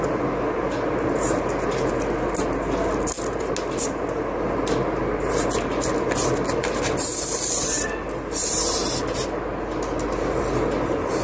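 Hands handling small craft materials on a wooden tabletop: soft rubbing with scattered light clicks and taps. Two short, louder bursts of rustling come about seven and a half and eight and a half seconds in, over a steady low background hiss.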